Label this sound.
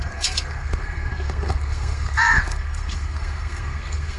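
crow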